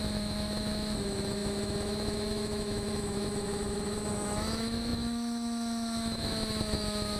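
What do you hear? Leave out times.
CNC router spindle running at a steady pitch with a high whine, over the hiss of a cutter milling aluminum plate.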